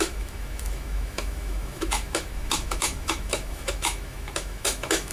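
Screwdriver undoing Torx screws in the plastic cleaner-head housing of a Dyson DC50 vacuum: a string of light, irregularly spaced clicks and ticks.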